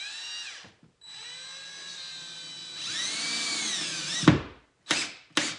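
Cordless drill/driver driving screws in spurts: a short run that speeds up, then a longer run that bogs and grows louder as the screw bites, ending in a sharp knock about four and a half seconds in, followed by two short blips of the motor.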